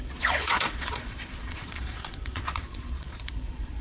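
Paper washi tape being pulled off its roll with a brief ripping sound about half a second in, followed by light clicks and taps as the tape is handled and pressed onto the page. A faint distant siren sounds underneath.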